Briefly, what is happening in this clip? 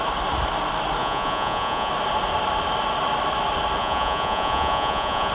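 Steady rushing noise of a MiG-29 jet fighter in flight, its engines and the airflow blending into one even roar-like hiss with no change in pitch or level.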